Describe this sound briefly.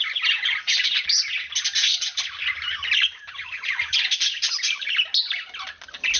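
Several budgerigars chattering and warbling together, a fast, unbroken run of chirps, squawks and trills with only brief pauses.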